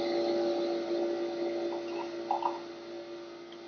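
Nespresso capsule coffee machine brewing, a steady hum as coffee runs into a mug. The hum drops noticeably about two and a half seconds in, with a few light clicks just before.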